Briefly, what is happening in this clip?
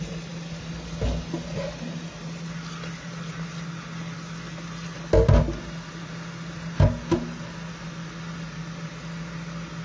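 Tap water running steadily into a steel pot as hands swish and rinse the contents, with a few sharp clanks of the pot now and then.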